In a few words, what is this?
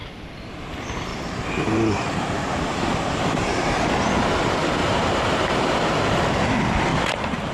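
wind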